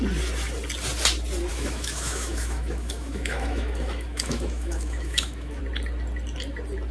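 Someone chewing a mouthful of jajangmyeon noodles, with scattered soft wet mouth clicks and smacks over a low steady hum.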